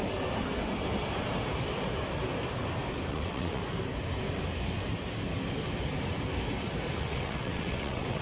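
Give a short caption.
Freight train of flatcars loaded with silo containers rolling through a level crossing, its wheels clacking over the rail joints.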